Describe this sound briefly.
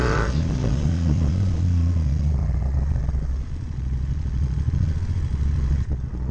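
Yamaha MT-07 Tracer's 689 cc parallel-twin engine running at low speed.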